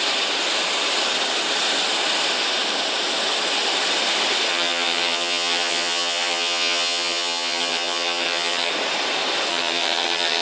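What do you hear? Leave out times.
Dash 8 Q400's two Pratt & Whitney Canada PW150A turboprop engines idling on the ground with the propellers turning: a steady hiss of engine and propeller noise with a thin high whine over it.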